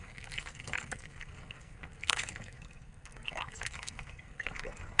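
Water dripping and splashing in short, irregular bursts beside a small fishing boat as a wet handline is hauled in hand over hand.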